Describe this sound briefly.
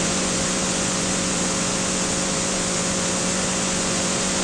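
Steady electrical mains hum with hiss, with no game sound or commentary.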